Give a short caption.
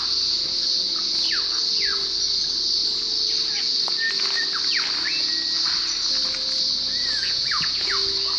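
Forest birds giving many short, quick downward-sweeping chirps over a steady high-pitched insect drone.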